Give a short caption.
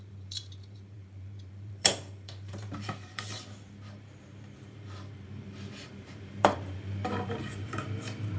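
Small metal and plastic parts (a metal shaft, timing pulleys, a motor and PVC end caps) being picked up and set down on a cutting mat.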